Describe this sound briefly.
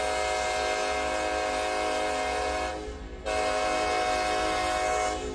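Norfolk Southern freight locomotive's air horn sounding a chord of several notes in three blasts.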